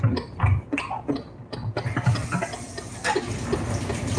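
A few light clicks and knocks, then about two seconds in a kitchen tap comes on and runs steadily into a stainless steel sink while a hand is rinsed under the stream.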